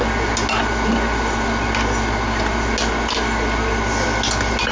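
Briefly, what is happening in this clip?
Scattered light clinks and scrapes of kitchen utensils against a plastic canning funnel, a glass mason jar and a steel pot while preserves and syrup are spooned into the jar, over a steady background hum.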